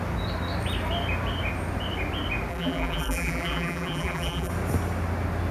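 A small bird chirping a quick series of short notes, about three a second, alternating between two pitches, over a steady low hum. A single click sounds about four and a half seconds in.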